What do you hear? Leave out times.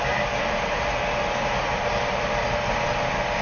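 Steady fan-like hum and hiss, with a few faint high ticks scattered through it.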